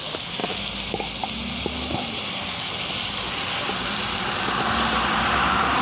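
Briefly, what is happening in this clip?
Food frying in hot butter in a pot over an open fire, a steady sizzle with a low rumble underneath and a few light taps.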